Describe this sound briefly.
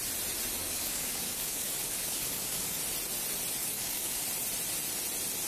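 Waterfall pouring: a loud, steady, even rush of falling water with no breaks.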